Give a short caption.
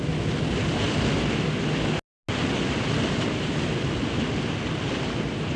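Steady rushing of sea water and wind, with a low steady hum beneath.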